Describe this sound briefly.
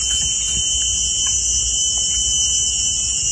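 Steady chorus of rainforest insects, several high steady shrill tones layered together, with a few scattered soft knocks and rustles from things being handled.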